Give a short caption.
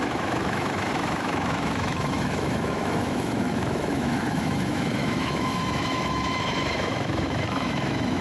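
Helicopter taking off and departing.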